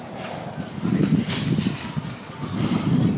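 Jeep Wrangler hauled by rope across asphalt: a low rumble of it rolling, swelling twice as the pullers heave.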